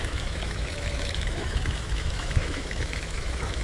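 Fresh water left running, splashing and trickling steadily.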